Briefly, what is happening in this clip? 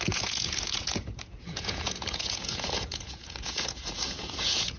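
Clear plastic bags crinkling and rustling in irregular bursts as graded card slabs in them are handled and pulled out.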